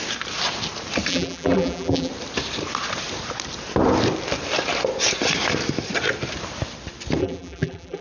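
Footsteps and scattered knocks on a wooden floor, with paper rustling as painted paper sheets are picked up, handled and set down; the sharpest knocks come about one and a half and three and a half seconds in, and it goes quieter near the end.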